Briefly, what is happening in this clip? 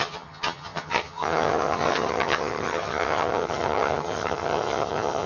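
Skateboard.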